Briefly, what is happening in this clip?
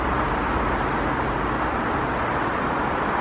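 Nankai 8300 series electric train running along the track, a steady rumble that slowly grows fainter.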